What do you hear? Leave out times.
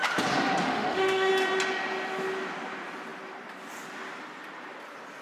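Ice hockey play in an echoing rink.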